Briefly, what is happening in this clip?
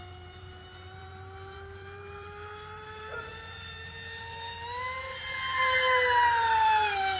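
Whine of an RC delta jet's 2212 2450kv brushless outrunner motor driving a 5.5x4.5 pusher prop on a 4S battery, steady at a distance.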